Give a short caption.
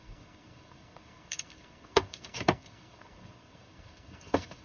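Sharp taps, clicks and knocks from an iPad and its cardboard box and insert being handled and set down, coming in several short clusters with quiet between them.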